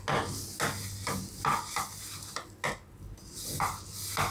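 Fingers mixing a moist cream-and-coconut stuffing in a plastic bowl: irregular light knocks of the hand against the plastic, about seven, with soft rubbing between them.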